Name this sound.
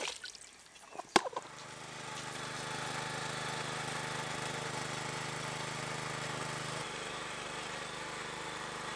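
pouring water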